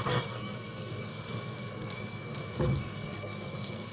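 Bacon and shrimp sizzling steadily in frying pans, with a thin steady whine from the kitchen fan. A rustling clatter comes right at the start, and a single dull knock about two and a half seconds in.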